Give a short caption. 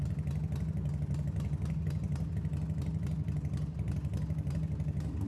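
Harley-Davidson Sportster 1200's air-cooled V-twin engine starting and running steadily.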